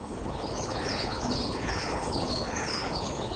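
Songbird singing: quick, high chirping and trilling phrases over steady background noise.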